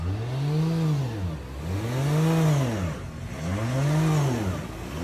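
Drift car's engine being revved repeatedly while standing in the pits, its pitch rising and falling in four smooth revs, each about a second and a half long.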